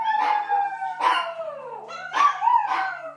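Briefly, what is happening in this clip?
A chorus of several canines howling and yipping together: many overlapping quick yips and high wavering howls.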